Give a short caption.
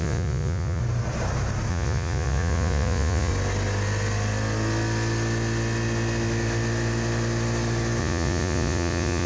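Polaris RZR 570's single-cylinder engine running at high revs.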